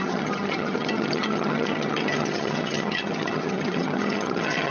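Fat-tire electric trike rattling as it rolls over bumpy, pothole-ridden dry grass and dirt: a steady, dense clatter of small rapid clicks and knocks.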